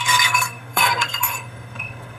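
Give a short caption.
Two metal forks clinking and scraping against a glass dish while shredding a cooked chicken breast.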